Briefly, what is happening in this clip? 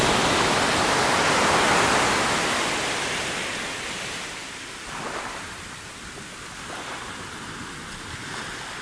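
Small ocean waves breaking and washing up the beach. The surf rises and falls.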